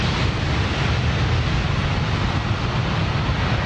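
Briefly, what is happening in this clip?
Jet engines of a Boeing 767-300 airliner running as it rolls out on the runway after landing, spoilers up: a loud, steady rush of engine and rolling noise.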